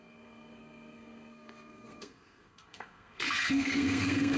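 Peugeot Speedfight 4 scooter: a faint steady hum for about two seconds after the ignition comes on, a couple of small clicks, then the engine starts about three and a half seconds in and idles steadily. It sounds a little throaty because the air filter is not fitted.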